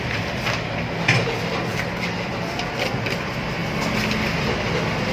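Notebook pages being turned and handled: a few soft paper rustles and taps, mostly in the first couple of seconds, over faint steady room noise.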